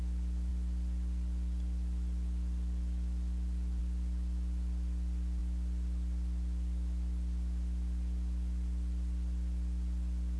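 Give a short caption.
Steady low electrical hum with a stack of overtones, unchanging throughout.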